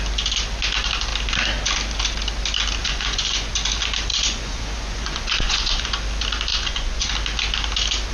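Typing on a computer keyboard: quick runs of keystrokes with short gaps, a pause a little past halfway broken by a single low thump, then more typing.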